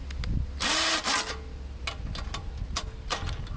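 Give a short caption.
Foster FK 38-21 21V cordless drill-driver running in three short bursts on a scooter mudguard bolt, its motor whirring up and back down each time, amid low rumble and knocking from handling.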